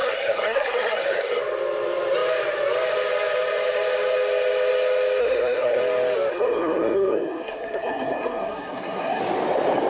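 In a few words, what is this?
steam whistle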